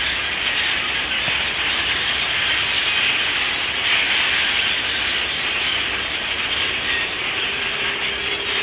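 A large flock of common grackles calling all at once from the treetops: a steady, dense din of many overlapping calls.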